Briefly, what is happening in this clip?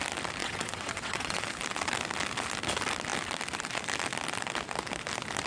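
Steady rain falling, with many close drops tapping on an umbrella overhead.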